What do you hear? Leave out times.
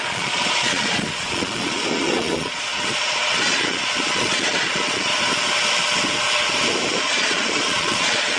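Inside a steam locomotive's cab: a low rumble with scattered sharp knocks and clanks.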